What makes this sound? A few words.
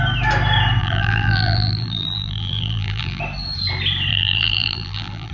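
bird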